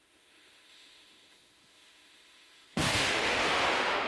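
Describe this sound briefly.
Cobra 8 firecracker with a 100 g flash-powder charge: its lit fuse hisses faintly.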